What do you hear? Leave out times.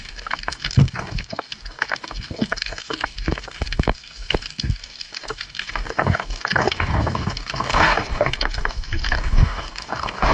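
Underwater sound heard through a camera's waterproof housing: a muffled wash of moving water with many scattered clicks and knocks.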